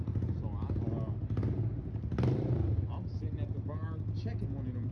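City street noise: a steady low engine hum with people's voices over it, and a louder burst about two and a half seconds in.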